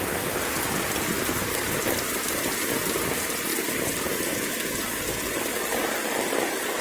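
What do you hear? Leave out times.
Heavy rain pouring in a steady hiss, mixed with the rushing of a rain-swollen stream in flood.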